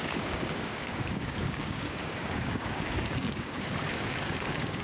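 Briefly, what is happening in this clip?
A pack of mountain bikes rolling past over a loose dirt and gravel track, with tyre noise and wind buffeting the microphone.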